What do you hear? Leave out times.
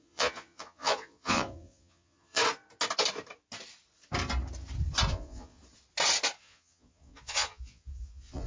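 Metal kitchenware (pots, a spoon, a round tray) knocking and clinking as it is handled and put away, in short, separate clatters.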